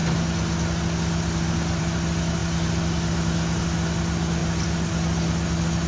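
A vehicle engine running steadily: an even low hum with a constant droning tone.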